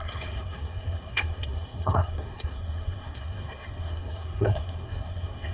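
Silicone-coated wire whisk stirring thick cream sauce in a metal pot: wet squishing and sloshing with a few sharp knocks and clicks against the pot, the loudest about two seconds in, over a low steady hum.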